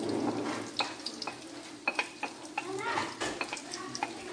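Freshly added chopped onions sizzling and frying in hot oil in a metal kadai, with scattered sharp clicks and knocks of a utensil against the pan.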